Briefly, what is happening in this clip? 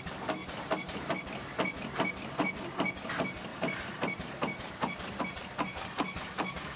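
Radiator seam welding machine running.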